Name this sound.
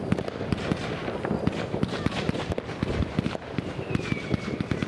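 fireworks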